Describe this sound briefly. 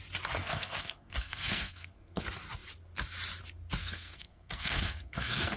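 Crumpled brown paper-bag paper rustling and crinkling under hands rubbing and smoothing it flat, in quick, irregular bursts with short gaps between. The footage is fast-forwarded, so the rustles come sped up.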